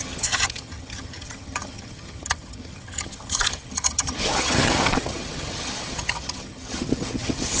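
Handling noise: scattered light clicks and taps, thickest in the middle, with a short swish about four and a half seconds in and fabric rustling against the microphone near the end.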